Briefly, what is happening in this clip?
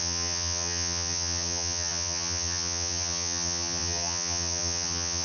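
Summer cicadas droning in a dense, steady, high-pitched chorus that does not change.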